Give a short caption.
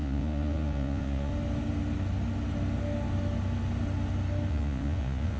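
Diesel engine of a Volvo EC210 crawler excavator running steadily while its arm works, a constant low drone.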